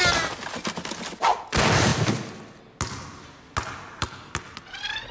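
A basketball bouncing on a hardwood gym floor, the bounces coming quicker and quicker as it settles to rest.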